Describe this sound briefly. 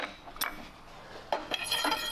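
Metallic clicks and clanks from a manual ratcheting tube bender being released, its handle worked back and the aluminum tube shifted in the die.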